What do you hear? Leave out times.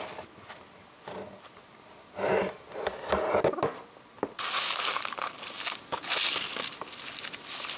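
Plastic dust bin of a Cuckoo robot vacuum taken out with a few sharp clicks.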